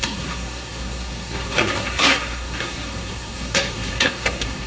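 Hand aviation snips cutting a straight line along the edge of a thin sheet-metal blank: a handful of short, sharp snips at irregular spacing over a faint workshop hum.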